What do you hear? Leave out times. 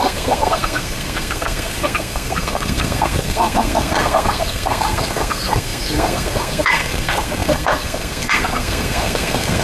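A small flock of chickens clucking in short, soft calls throughout.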